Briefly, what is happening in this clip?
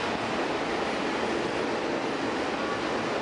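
Steady, even background noise of an underground subway station, with a faint steady hum underneath.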